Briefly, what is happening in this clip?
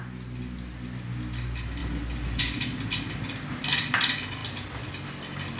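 Repeated clicks, clinks and clatter of small metal parts and hand tools on a metal workbench, from handling and wiring a hoist's plastic pendant control box.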